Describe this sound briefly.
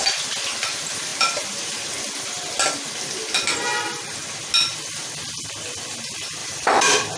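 Green-marinated chicken sizzling as it goes into hot ghee in a kadhai.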